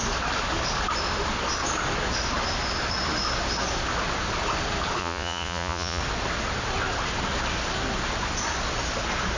Soundscapes > Nature
Birds near a jungle stream (with Montezuma oropendola)
A small stream in the jungle near Boca Tapada, Costa Rica. Birds are singing, the wind is rustling in the trees, and at #0:43 you can hear a Montezuma oropendola. Recorded with an Olympus LS-14.
bird, birds, birdsong, flow, jungle, montezuma, oropendola, stream, water